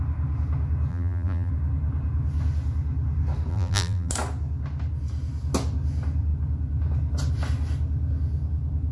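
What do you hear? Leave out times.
Steady low hum throughout, with small clicks from handling wires.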